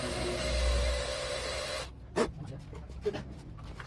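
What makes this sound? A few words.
power drill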